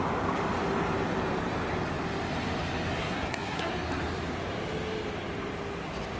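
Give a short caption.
Steady mechanical drone of a floating grab crane working a barge, mixed with road traffic noise, easing slightly.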